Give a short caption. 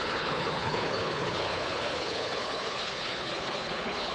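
Boeing 767-300ER airliner's twin turbofan engines at approach thrust on final approach, a loud jet rush with a whining tone that drops in pitch as the aircraft passes, easing slightly as it flares over the runway.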